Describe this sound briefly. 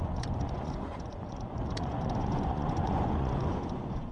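Wind rushing over an action camera's microphone and mountain bike tyres rolling fast over a dirt trail, swelling and easing as speed changes, with scattered sharp clicks and rattles from the bike.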